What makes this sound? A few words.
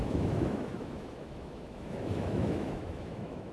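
wind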